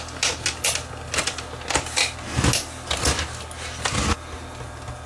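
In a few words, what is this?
camcorder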